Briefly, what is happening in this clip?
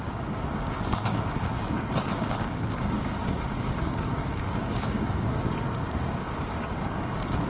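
Wind buffeting the microphone of a handlebar-mounted GoPro Hero 2 on a moving bicycle, mixed with a steady low rumble from the tyres rolling over paving stones.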